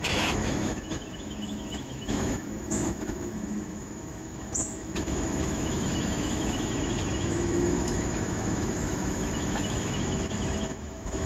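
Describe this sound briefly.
Insects chirping in short pulsing trills that come and go, over a steady high whine and a low rumble.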